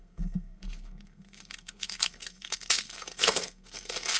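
Foil wrapper of a 2018 Panini Prizm football card pack being torn open and crinkled by hand: an irregular run of crackles that grows louder over the last second and a half.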